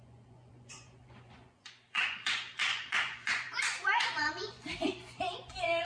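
Hands clapping: about six sharp, even claps starting about two seconds in, roughly three a second, followed by excited voices.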